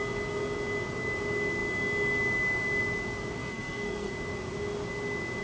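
Metal rods of a percussion sculpture sounding a sustained, high pure tone with a fainter lower tone beneath it. The tone swells gently, then slowly fades.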